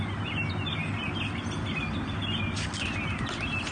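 Small birds chirping repeatedly over a steady low hum of outdoor background noise.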